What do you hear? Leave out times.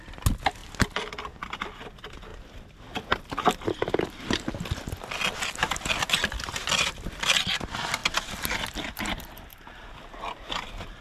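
Irregular clinking, knocking and scraping of a climber's metal gear on rock: carabiners and hardware jangling as the climber moves up the route.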